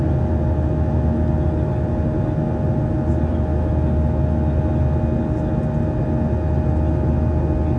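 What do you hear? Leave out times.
Steady cabin drone of a Boeing 737-800, the engines' and airflow's rumble with a high, held tone over it.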